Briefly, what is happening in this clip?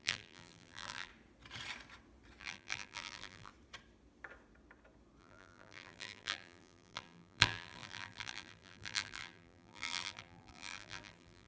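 Small plastic Lego pieces being handled and pressed together on a baseplate: irregular rubbing, scraping and light clicking of plastic on plastic.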